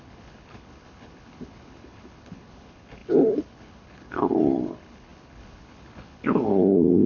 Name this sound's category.
Sound effects > Human sounds and actions